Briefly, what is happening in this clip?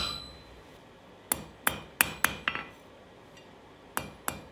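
Blacksmith's hand hammer striking a cooled steel bar, the forged nutcracker arm, on the anvil face.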